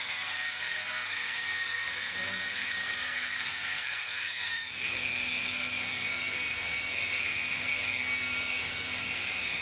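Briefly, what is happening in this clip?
Woodworking rip-saw machine running and sawing a wooden board: a steady, dense high hiss of the blades in the wood over the machine's even hum.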